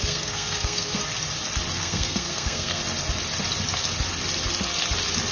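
Sliced shallots sizzling in hot oil in a nonstick wok: a steady hiss with many small crackles and pops.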